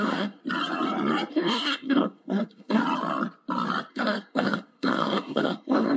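Wild boar grunting in a rapid, unbroken series of short, harsh grunts, about two a second: a boar's mating call.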